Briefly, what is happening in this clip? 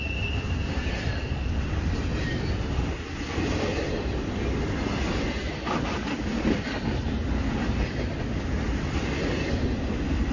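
Norfolk Southern freight train cars rolling past, a steady rumble of steel wheels on the rails.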